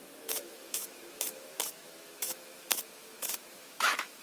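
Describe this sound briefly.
Stick (arc) welding on hollow square steel tube.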